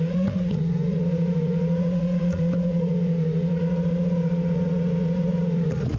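FPV quadcopter's T-Motor F60 Pro V2 2700kv brushless motors and propellers whining at a steady pitch, then spinning down and stopping about five and a half seconds in.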